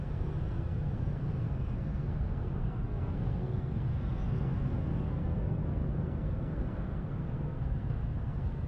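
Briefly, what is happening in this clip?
Steady city street traffic, mostly motor scooters running, heard from a vehicle moving along with them.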